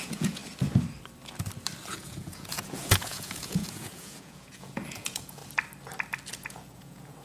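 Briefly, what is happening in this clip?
A small white fluffy dog and a cat playfighting on a hardwood floor.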